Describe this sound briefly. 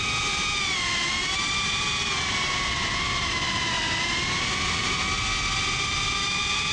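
FPV quadcopter's brushless motors and propellers whining, heard from the on-board camera, with a low rushing noise underneath.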